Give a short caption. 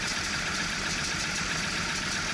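Racing go-kart engines idling steadily on the grid, a constant loud running sound with no revving.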